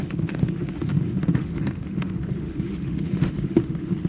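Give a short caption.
Steady low rumble of wind and handling noise on a handheld camera's microphone while walking.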